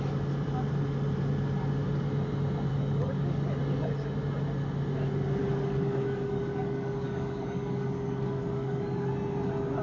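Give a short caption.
Fokker 70's rear-mounted Rolls-Royce Tay turbofans running at low taxi power, heard inside the cabin as a steady drone.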